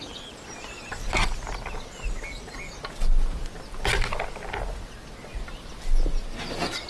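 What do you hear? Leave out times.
Scattered clicks, knocks and scrapes of a metal spoon against a white enamel bowl while bulgur is spooned out of it, with faint bird chirps behind.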